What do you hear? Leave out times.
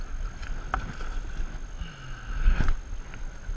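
Choppy water lapping against a small boat's hull, with wind on the microphone and scattered knocks and clicks from fishing gear being handled.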